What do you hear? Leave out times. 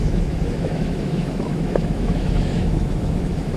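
A fishing boat's engine running with a steady low hum, under wind noise on the microphone and sea water washing, with a couple of faint small ticks.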